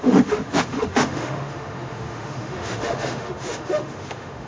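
Cardboard being handled and scraped as flattened boxes are sorted into a cart: a few sharp scrapes and knocks in the first second or so, then quieter rustling and a few smaller knocks, over a steady low hum.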